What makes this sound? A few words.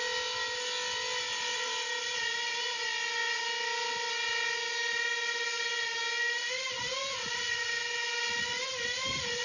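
drone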